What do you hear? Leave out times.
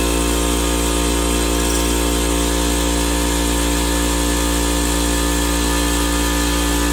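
Milling machine spindle running steadily while its cutter mills an O-ring groove into the gasket face of an aluminium single-cylinder kart engine head: a constant machine hum and whine with an even, fast pulsing underneath.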